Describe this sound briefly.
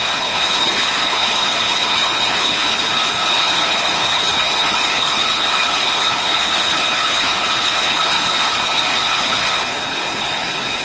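F-35B's Pratt & Whitney F135 turbofan idling on the ground: a steady jet whine, with a high even tone over a rushing hiss.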